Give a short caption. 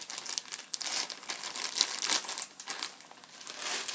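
Crinkly packaging being handled and rummaged through, with continuous irregular crinkling and rustling.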